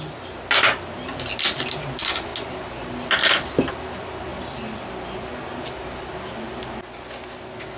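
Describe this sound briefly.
Metal parts of an OS FF-320 Pegasus four-cylinder model engine clinking and tapping as it is taken apart by hand. A few light clicks come early.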